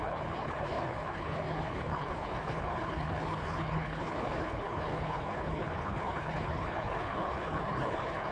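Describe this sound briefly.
Steady running noise inside a Jakarta MRT train car on the move: an even rumble and rush of wheels on rail and the moving car, with a low steady hum underneath.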